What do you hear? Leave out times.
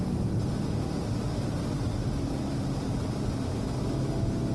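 A 2014 VW Golf VII R's turbocharged 2.0-litre four-cylinder engine, heard from inside the cabin at speed on a wet track, over heavy tyre and road noise.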